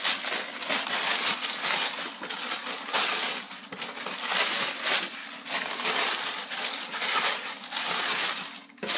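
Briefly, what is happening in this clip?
Crinkly plastic packaging being handled and pushed back into place, in repeated bursts with short pauses.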